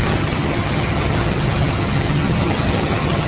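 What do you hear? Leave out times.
Heavy summer rain pouring steadily onto the street.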